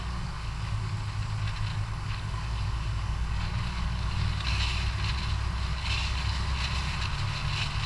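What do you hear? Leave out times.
Wind rushing over the microphone of a GoPro mounted low on a moving bicycle, with tyre and road noise: a steady low rumble.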